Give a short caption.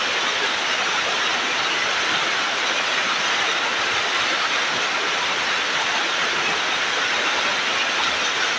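Mountain waterfall: water falling and splashing in a steady, unbroken rush, with more hiss than rumble.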